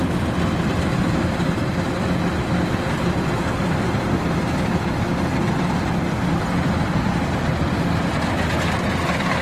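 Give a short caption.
Kubota DC105X rice combine harvester working in the crop: its diesel engine and threshing machinery run with a steady, heavy drone while the header cuts rice.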